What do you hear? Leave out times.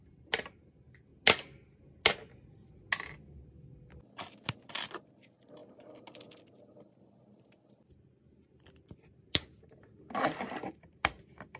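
Sharp plastic clicks and taps at irregular intervals as Crayola markers are handled and pushed into the ports of a plastic Crayola Marker Mixer.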